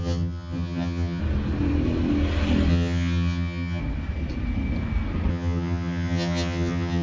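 A motor vehicle's engine running, a steady low hum, with a few sharp knocks just after the start and about six seconds in.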